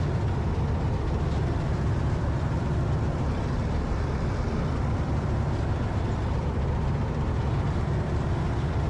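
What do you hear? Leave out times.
Massey Ferguson 86 combine harvester running steadily while harvesting grain, its diesel engine and threshing machinery heard loud and unbroken from inside the cab.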